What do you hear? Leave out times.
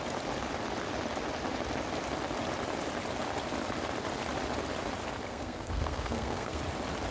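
Steady rain falling on wet stony ground, a dense patter of countless drops.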